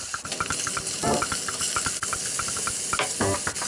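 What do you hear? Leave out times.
Pork belly frying in sesame oil in a stainless steel saucepan: a steady sizzle that starts as the meat goes in, with scattered light clicks as pieces are placed and moved.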